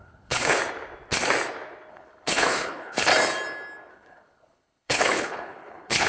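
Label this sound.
carbine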